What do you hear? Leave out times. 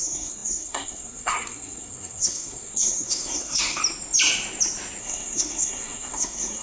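Otters chirping.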